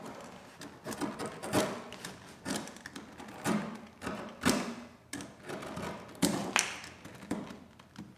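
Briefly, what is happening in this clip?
Knife cutting and shaving along the stiff spruce bark and wood at a bark canoe's stem.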